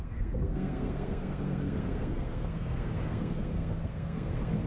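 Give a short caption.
Fishing boat's motor running steadily while the boat is under way, with strong wind buffeting the microphone and water noise.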